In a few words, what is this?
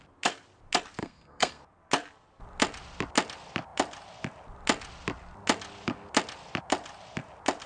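clicks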